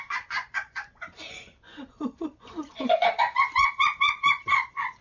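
A baby laughing in quick, rhythmic repeated 'ha' sounds, once at the start and again in a longer run from about three seconds in.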